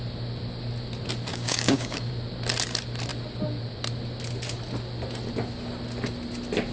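A steady low electrical hum, with several short crinkling, rustling handling noises, mostly about one to three seconds in.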